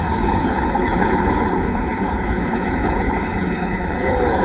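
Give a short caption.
Kansas City Southern de México intermodal freight train rolling past a grade crossing: a steady, unbroken noise of the cars running by on the rails.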